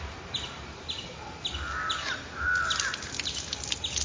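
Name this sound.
water splash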